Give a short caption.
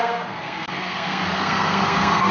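Competition car engines at full throttle up a hillclimb, revving up through the gears with repeated rising pitch and sharp drops at each shift. Several cars go by in turn, with brief lulls between passes.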